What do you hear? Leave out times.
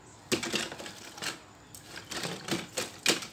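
Small plastic computer cooling fans clattering and knocking together as a hand rummages through a basket of them.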